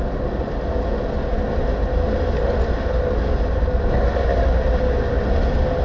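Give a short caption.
Grob 103 glider on its aerotow takeoff roll, heard from inside the cockpit.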